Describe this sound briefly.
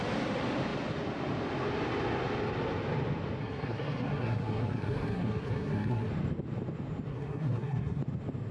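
Boeing 777-300ER's twin GE90-115B turbofan engines on final approach, passing low overhead.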